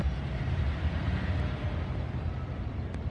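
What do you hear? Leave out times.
Low, steady rumble of a car moving slowly in traffic, heard from inside the cabin.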